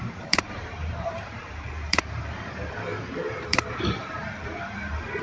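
Three sharp computer mouse clicks, evenly spaced about a second and a half apart, as anchor points are picked and dragged.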